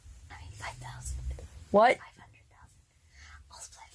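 A quiet room with a low hum and faint low voices, broken about two seconds in by a single short 'What?' spoken with a sharply rising pitch.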